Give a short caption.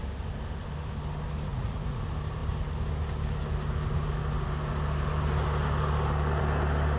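Steady outdoor hiss with the engine noise of a passing vehicle.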